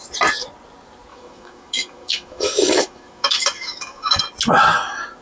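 Metal fork and spoon clinking and scraping against a ceramic plate in short, scattered strokes.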